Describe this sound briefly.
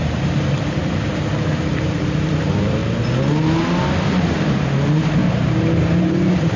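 Mercedes-Benz 230GE G-Wagen's engine running under load off-road.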